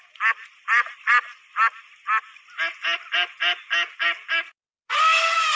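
Duck quacking: a quick series of about a dozen short quacks, then after a brief pause one longer call that cuts off abruptly.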